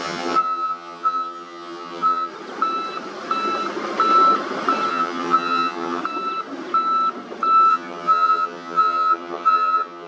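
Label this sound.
reversing alarm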